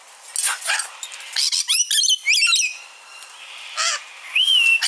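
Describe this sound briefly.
Pet rainbow lorikeet chattering and squawking in short harsh calls.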